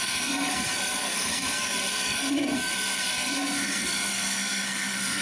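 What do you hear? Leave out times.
Steady hiss and background noise.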